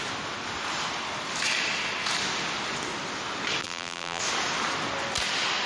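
Ice hockey play on a rink: skates scraping across the ice over a steady hiss, with a single sharp crack about five seconds in.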